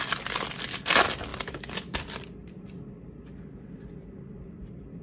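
Foil wrapper of a Topps Stadium Club baseball card pack crinkling as the pack is opened, for about the first two and a half seconds, then only a faint steady hum.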